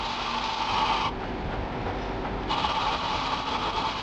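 Hand file stroked across a steel knife blade held in a vise, shaping it. One long filing stroke ends a little over a second in, and the next begins near three seconds, with a quieter gap between them.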